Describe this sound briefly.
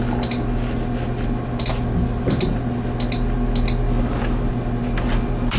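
Computer keyboard typing: a few scattered keystrokes.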